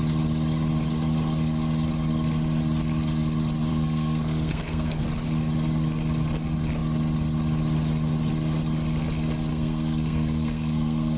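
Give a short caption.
Vehicle engine running steadily under load as it climbs a gravel track, heard from on board.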